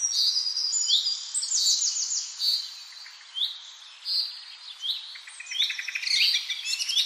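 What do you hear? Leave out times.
Songbirds singing.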